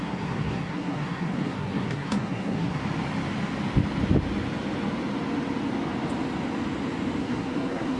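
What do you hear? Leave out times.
Steady whir of a CO2 laser cutting machine's ventilation fan and air pump running, with a few light clicks and taps as cut plywood pieces are handled.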